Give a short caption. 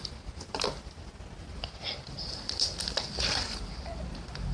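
Hands kneading and poking slime.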